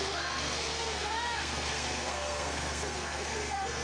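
Steady loud rushing of water spraying from fire hoses, over a low steady hum from a fire engine's pump, with voices calling out above it.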